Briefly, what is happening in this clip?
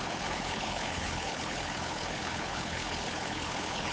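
Ghazi tractor's diesel engine running steadily under load, driving a wheat thresher through its PTO shaft and belts, with the thresher's drum and sieves adding a constant mechanical drone.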